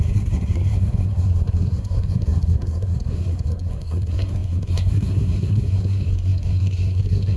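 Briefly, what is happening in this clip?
Ford XB Falcon ute's engine running with a steady low rumble as the car is moved slowly.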